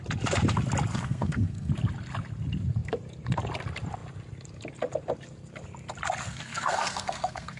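Water sloshing and splashing in uneven bursts as a person wades chest-deep in a pond, pulling a fishing net through the water.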